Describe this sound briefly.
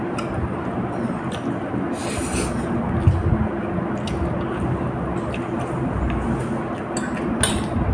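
Eating sounds.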